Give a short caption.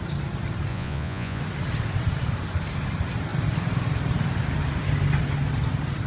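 Street noise: a steady low engine hum of passing traffic, with faint scattered clicks.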